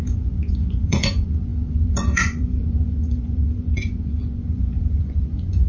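Metal fork clinking against a plate a few times, the loudest clink about two seconds in, over a steady low hum.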